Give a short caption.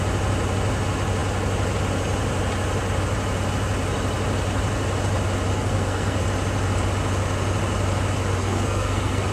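Scania R620's V8 diesel engine running, heard from inside the truck cab as a steady low drone over road noise.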